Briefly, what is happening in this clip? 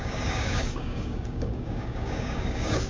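Graphite pencil sketching on paper: faint rubbing strokes of the lead.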